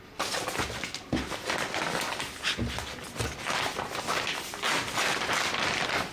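Plastic packaging of a cross-stitch kit rustling and crinkling as it is handled and packed away, with irregular crackles that grow louder in the second half.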